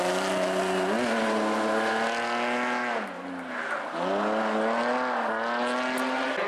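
BMW E46 3 Series rally car's engine revving hard under load, the pitch climbing. It drops with a brief lift-off about three seconds in, then climbs again.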